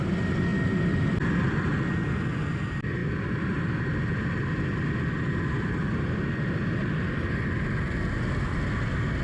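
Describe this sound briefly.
Helicopter rotor and engine noise heard at the open cabin door, a loud steady drone mixed with wind rush.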